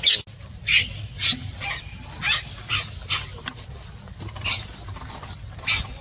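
Infant macaque giving a string of short, high-pitched screams, about one every half second with a pause near the middle: distress cries as its mother handles it roughly.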